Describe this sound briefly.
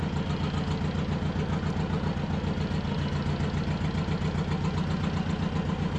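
A fishing boat's engine idling steadily.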